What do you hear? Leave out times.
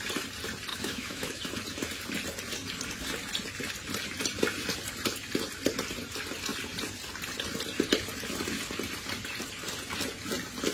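Several young pigs eating meal from a round trough feeder together: a continuous, dense, wet-sounding chewing and mouthing, made up of many small irregular clicks, with no pauses.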